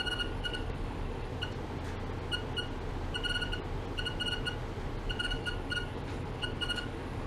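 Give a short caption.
Ultrasonic probe driven by a function generator in pulse oscillation, giving off trains of rapid, short high-pitched beeps at one steady pitch, broken by brief gaps.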